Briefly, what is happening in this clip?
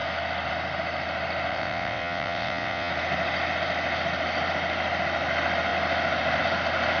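Allis-Chalmers 200 tractor's turbocharged six-cylinder diesel engine running steadily under load while pulling a tandem disc, growing louder as the tractor approaches.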